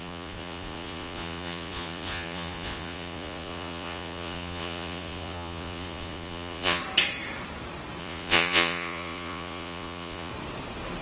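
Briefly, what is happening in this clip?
Stud welding gun firing a shear stud through its ceramic ferrule onto a steel plate.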